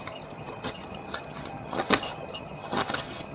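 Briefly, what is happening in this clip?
Knife chopping vegetables on a metal pot lid: irregular sharp taps, with metal bracelets and rings jingling along with the hand movements.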